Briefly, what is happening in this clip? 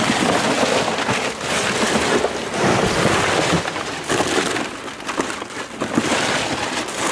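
Plastic bags, cellophane and bubble wrap crinkling and rustling without a break as hands dig through trash in a dumpster, with many small knocks and crackles from items being shifted.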